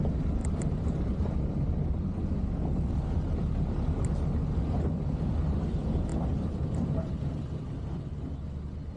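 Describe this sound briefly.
A vehicle driving along a dirt road: steady low engine and tyre rumble, with scattered light clicks.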